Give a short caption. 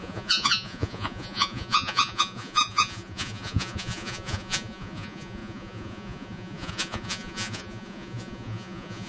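Six-week-old beagle puppy at play among plush toys.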